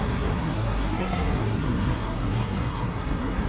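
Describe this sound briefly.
City street traffic noise.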